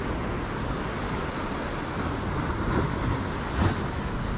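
Wind buffeting the microphone over the steady wash of surf breaking at the foot of a sea cliff, with two brief knocks about two and a half and three and a half seconds in.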